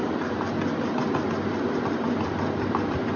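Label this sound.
room tone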